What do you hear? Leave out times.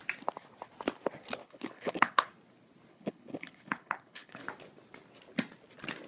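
Hollow plastic ball-pit balls clicking, knocking together and clattering on a hardwood floor as a fox terrier puppy plays among them. The knocks come irregularly, with denser rattling flurries a few times.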